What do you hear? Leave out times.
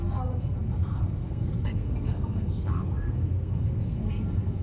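Steady low road and tyre rumble inside the cabin of a moving electric car, with quiet talking over it.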